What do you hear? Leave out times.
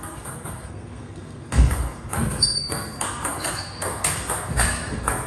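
Table tennis rally.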